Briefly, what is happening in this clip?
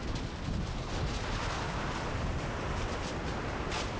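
Wind buffeting the microphone over the steady wash of rough surf.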